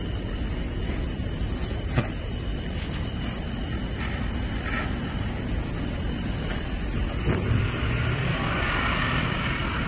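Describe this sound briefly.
Crickets chirping steadily over a low, continuous rumble of road traffic.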